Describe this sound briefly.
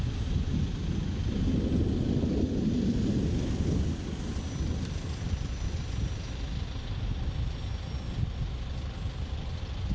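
Wind buffeting the microphone.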